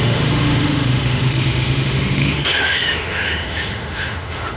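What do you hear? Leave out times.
A motor vehicle running close by.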